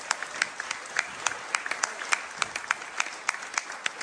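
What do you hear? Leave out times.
Audience applauding.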